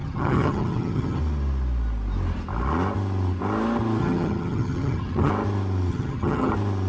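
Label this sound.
car exhaust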